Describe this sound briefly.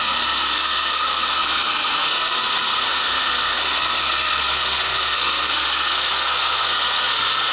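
JR West KiHa 47 diesel railcar idling at the platform: a steady low engine hum under an even hiss.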